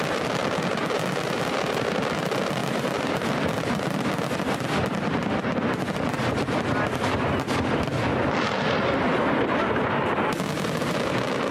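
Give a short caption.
Aerial firework shells bursting in a dense, unbroken barrage. The bangs run together into one continuous rumble that stays loud and even, with no pauses between them.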